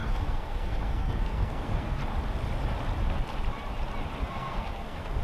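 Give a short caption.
Steady low rumble with a faint hiss: outdoor background noise, with no distinct knocks or scrapes.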